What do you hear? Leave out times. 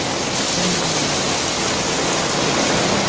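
Heavy rain pouring steadily onto a wet street.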